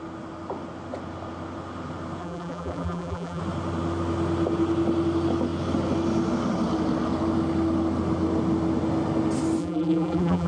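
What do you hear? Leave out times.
GBRf Class 73 locomotive hauling the Network Rail test train past at close range.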